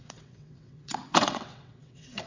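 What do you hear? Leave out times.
Sharp knife cutting through clear plastic refrigerator water-line tubing on a piece of wood: a few faint ticks.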